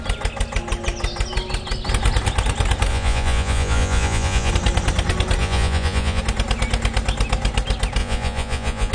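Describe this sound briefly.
Tractor engine sound idling with a fast, even put-put.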